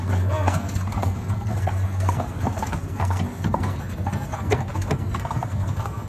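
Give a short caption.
Hooves of a horse pulling a carriage, clip-clopping steadily along the path.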